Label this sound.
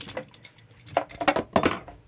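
wrench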